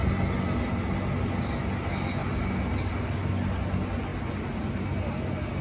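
Outdoor crowd ambience across a large stone plaza: faint background voices over a steady low hum.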